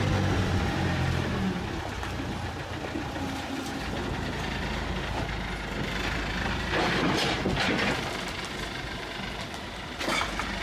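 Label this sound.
backhoe loader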